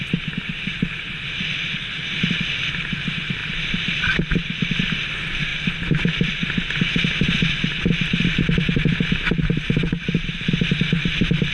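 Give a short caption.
Rockrider 520S mountain bike rolling fast down a rough gravel track.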